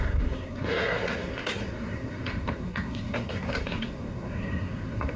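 Light, irregular clicks and taps of a plastic hair straightening brush being handled and turned over, about one or two a second.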